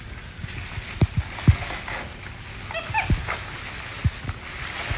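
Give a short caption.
Plastic carrier bag rustling and crinkling as a raccoon rummages inside it, with a few soft thumps against the wooden table.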